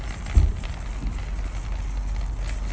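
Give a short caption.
Steady low rumble and crackling noise of a handheld phone microphone carried on a walk.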